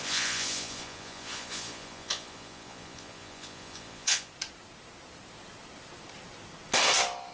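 Umarex HDP50 .50-calibre CO2 pistol firing a steel ball once, a sharp crack near the end with a short ring from the room. Before the shot there are a few light handling clicks and rustles.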